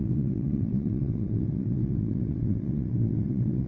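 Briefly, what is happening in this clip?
Steady low rumble of jet airliner cabin noise in flight: engine and airflow noise heard from inside the cabin.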